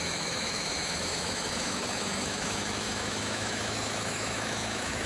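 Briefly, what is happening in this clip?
LEGO vacuum engine running at high speed: a steady rapid mechanical whir with a hiss of air.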